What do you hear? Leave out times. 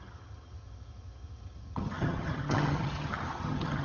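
Table tennis ball clicking back and forth off paddles and table in quick rallies, with short pauses between points.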